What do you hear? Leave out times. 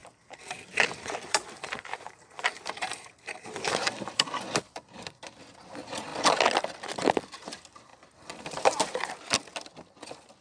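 Irregular rustling and crackling of dry vegetation in uneven bursts, with scattered sharp clicks.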